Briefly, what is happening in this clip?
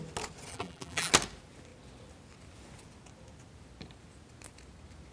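Small laser-cut plywood model-kit parts being handled.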